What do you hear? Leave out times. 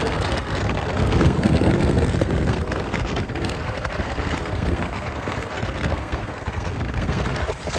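Wind buffeting the microphone on a fast-moving motorboat, over the rush of water from its wake.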